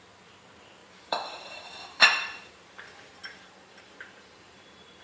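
Metal kitchen utensils clinking: about six sharp clinks, each with a brief ring. The loudest comes about two seconds in, with a strong one near the end and fainter taps between.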